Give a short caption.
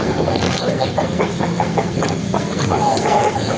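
Chickens clucking in short, repeated calls, faint, with soft wet clicks of a cat licking its paw close by.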